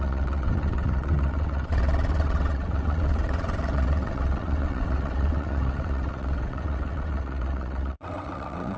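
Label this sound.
engine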